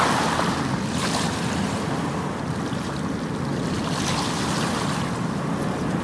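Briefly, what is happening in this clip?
Wind blowing across the phone's microphone.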